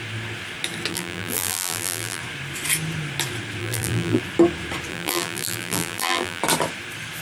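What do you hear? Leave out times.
Card bunting flags being handled and set down on a wooden tabletop.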